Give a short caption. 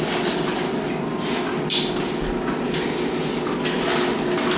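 Steady indoor background hum with a few faint steady tones, under scattered light clicks and rustles.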